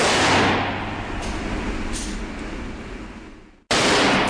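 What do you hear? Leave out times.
Gunshots in an echoing indoor range. One shot with a long echo tail comes early.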